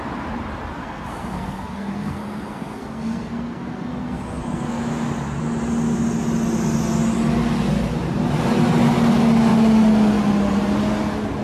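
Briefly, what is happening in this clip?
Double-decker buses pulling out of a depot and driving past.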